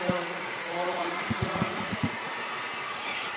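Stadium crowd background, a steady murmur of many distant voices, with a few soft low thumps in the middle.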